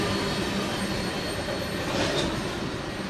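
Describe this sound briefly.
Long freight train rolling past.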